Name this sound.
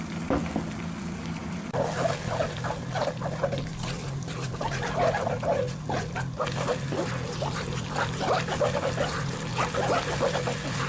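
frying sauce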